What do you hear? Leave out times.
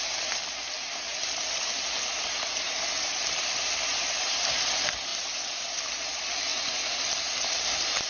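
Pork belly slices, whole garlic cloves and onion sizzling steadily in a hot grill pan, with a few light clicks.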